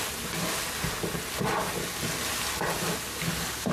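Egg and meat mixture sizzling in a nonstick frying pan while a spatula stirs it, scraping across the pan about once a second.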